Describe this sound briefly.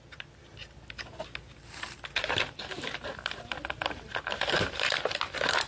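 Clear plastic action-figure packaging being handled.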